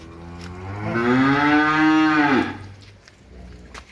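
Holstein cow mooing: one long moo that starts low, rises and swells in pitch and loudness, then drops and cuts off sharply about two and a half seconds in.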